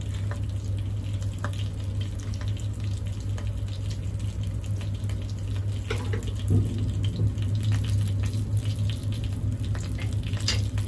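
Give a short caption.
Cumin seeds sizzling in hot oil in a wok.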